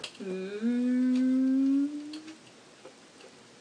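A person humming one long note, about two seconds, slowly rising in pitch, followed by a few faint clicks.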